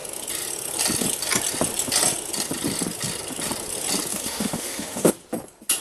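Metal roll-up door of a storage unit being rolled open, its slats rattling, ending with a loud clank a little over four and a half seconds in as it reaches the top.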